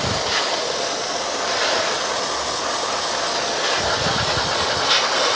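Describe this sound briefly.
Dry ice blaster running at 30 PSI on plastic grille trim: a continuous hiss of compressed air and ice pellets that swells and eases as the nozzle moves.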